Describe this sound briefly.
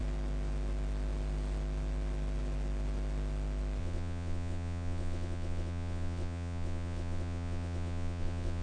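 Steady low electrical hum with several constant tones over a faint even hiss, unchanging throughout.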